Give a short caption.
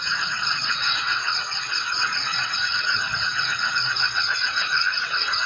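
Steady night chorus of calling frogs and insects: fast, even pulsing trills at several pitches, layered over each other.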